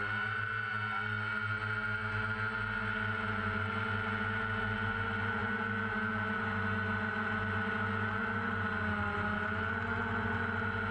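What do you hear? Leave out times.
Multirotor drone's electric motors and propellers whining steadily as heard from the drone's own onboard camera.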